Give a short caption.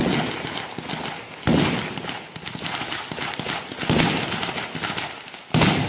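A ground-level Bolognese-style fireworks battery (batteria bolognese) crackling densely.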